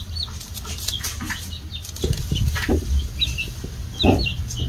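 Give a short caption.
Baby Polish chicks peeping: many short, high chirps, one after another, over a steady low hum.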